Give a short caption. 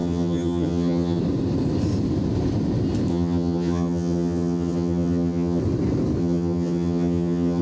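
Steady loud cabin noise of an Airbus A320-family jet airliner in flight: an even, deep rush of jet engines and airflow with a constant low hum, unchanging throughout.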